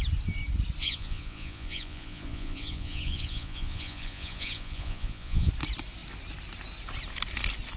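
Outdoor ambience of small birds chirping repeatedly over a steady low rumble, with two short knocks near the end.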